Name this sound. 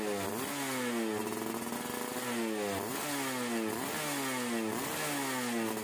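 motorcycle engine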